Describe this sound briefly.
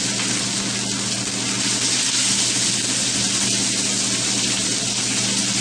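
Chopped onions sizzling in hot oil in a frying pan.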